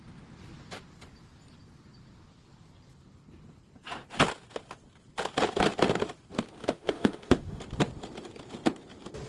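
Aerosol can of expanding spray foam insulation spitting and crackling in short irregular bursts as foam is squeezed through its straw into a drilled hole in a cooler wall, starting about four seconds in.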